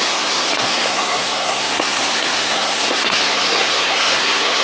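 Steady hiss of rushing water from a stream or waterfall, with a few faint knocks of footsteps on stone steps.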